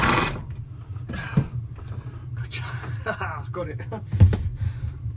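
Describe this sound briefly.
A power driver removing screws from under a worktop, running in two bursts of fast rattling.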